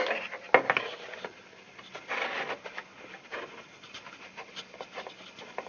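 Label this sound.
model train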